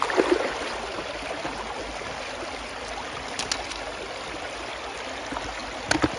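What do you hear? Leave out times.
Shallow water sloshing and splashing around a bamboo polo fish trap as hands grope inside it for fish, with several sharper splashes.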